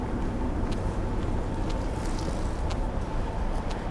walking along popular promenade in Poznan during early hours. only a handful of people walk by, garbage man do their job, almost all shops are closed, pretty quiet and not much activity (roland r-07)
województwo wielkopolskie, Polska, 6 October 2020